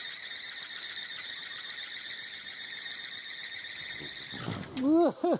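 A kolecer, a wooden wind propeller spinning on a tall bamboo pole, makes a steady shrill squealing whine with a rapid flutter. The wind is too light for its deep thumping gebrug. Near the end the whine cuts off and a separate pitched, wavering sound begins.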